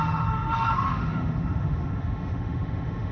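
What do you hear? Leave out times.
Trolley whistle.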